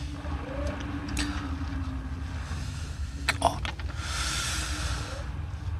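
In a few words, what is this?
rumble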